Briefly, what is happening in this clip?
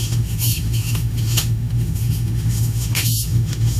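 A stack of small printed paper picture cards being leafed through and shuffled by hand: short, crisp paper flicks and rustles at irregular intervals, over a steady low hum.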